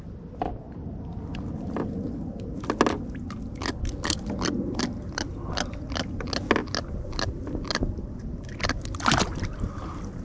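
Rapid small clicks and scrapes of fishing pliers and a hook as a small hooked fish is worked free by hand, several clicks a second through the middle, over a low rumble of wind and water. A louder low thump comes near the end.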